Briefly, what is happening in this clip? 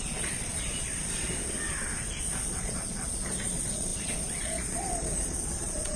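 Insects chirring steadily in a high, unbroken drone, with a few scattered light clicks.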